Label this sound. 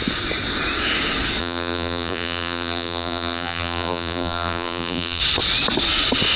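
insects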